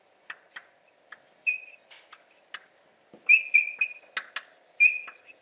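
Chalk writing on a blackboard: light taps and scratches of the chalk stick, with several short, high-pitched squeaks from about one and a half seconds in.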